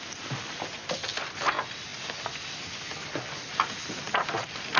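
Soft, irregular rustling with light clicks and knocks: papers and small objects being handled. The strongest rustle comes near the end.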